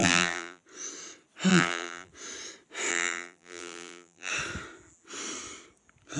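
A man panting hard after running uphill, about ten heavy breaths at roughly one and a half a second, the first two with a falling voiced 'hah'.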